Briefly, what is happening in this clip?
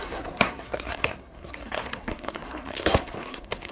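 A parcel's packaging being handled and opened by hand: crinkling and crackling with irregular sharp snaps.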